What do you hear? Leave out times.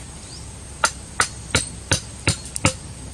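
Hand blade chopping: a few light taps.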